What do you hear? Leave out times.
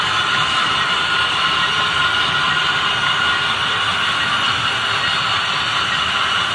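HO scale model freight cars rolling past on the track, their wheels on the rails making a steady hiss with a faint whine.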